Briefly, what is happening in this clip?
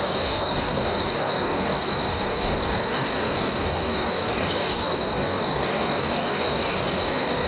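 A steady chorus of insects trilling without a break.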